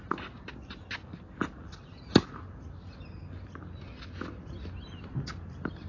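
Tennis rally: racket strings striking the ball and the ball bouncing, heard as a string of sharp separate pops, the loudest about two seconds in, with footsteps on the court between them.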